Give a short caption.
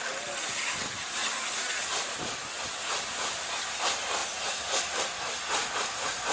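Steam locomotive pulling a passenger train away under power.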